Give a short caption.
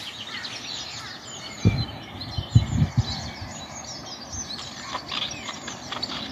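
Songbirds chirping and singing over a steady outdoor hum.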